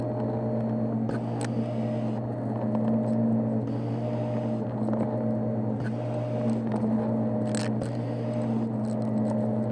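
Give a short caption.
Shark upright vacuum cleaner running over carpet: a steady motor hum and whine, with scattered ticks and crackles as bits of debris are sucked up the nozzle.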